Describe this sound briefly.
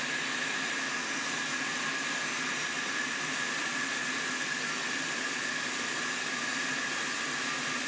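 Log band sawmill running: a steady machine whir with a high, even whine.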